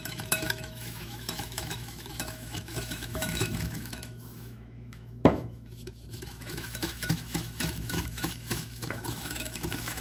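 Hand whisk beating egg yolks in a cut-glass bowl, its wires clicking rapidly against the glass. The beating pauses briefly as sugar goes in, with one sharp knock about five seconds in, then resumes as the sugar is whisked into the yolks.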